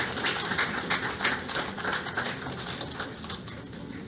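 Audience applauding: a patter of scattered claps that thins out and fades.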